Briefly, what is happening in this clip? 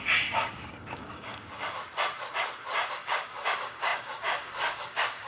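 Model steam locomotive sound decoder playing a steady, rapid chuffing exhaust beat through the engine's small onboard speaker as the locomotive runs.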